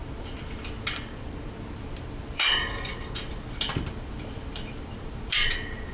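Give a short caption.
Metal spokes and nipples clinking against the rim and hub as old bicycle spokes are unscrewed and pulled out: scattered light metallic ticks.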